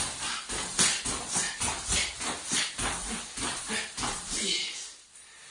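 A karateka doing rapid knee raises, one after another: the stiff cotton karate gi swishes and the feet touch down on the floor about three times a second. The strokes stop a little before five seconds in.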